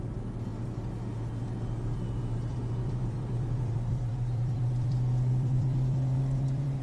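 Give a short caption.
Car engine and road noise heard from inside the cabin while driving.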